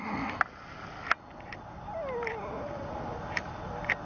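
A cat meowing, one drawn-out call that falls in pitch about two seconds in, with a few sharp clicks scattered through.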